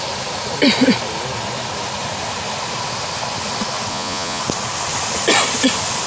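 Monkeys giving short, hoarse, cough-like calls in two quick pairs, about half a second in and again past the middle, each call dropping in pitch, over a steady background hiss.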